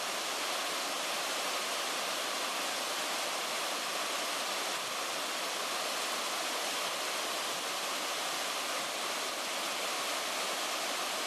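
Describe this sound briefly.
Mountain torrent cascading over boulders: a steady, even rush of white water.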